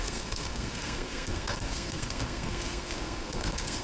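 Typing on a computer keyboard: irregular key clicks with short pauses between them, and a quicker run of keystrokes near the end.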